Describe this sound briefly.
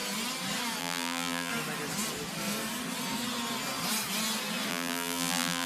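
Several 1/5-scale GT radio-controlled cars' small two-stroke petrol engines running at once, revving up and dropping back as they lap, their pitches rising and falling over one another.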